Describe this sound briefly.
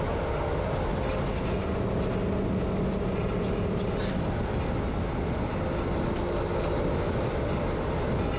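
MAN LE280B 4x4 truck driving along the road: steady loud engine and running noise, the engine note shifting now and then, with scattered sharp clicks and rattles.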